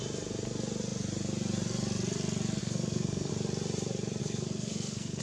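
A small engine running steadily with a fast pulsing beat, swelling about one and a half seconds in and easing off toward the end. A brief high chirp comes at the very start and a sharp tick near the end.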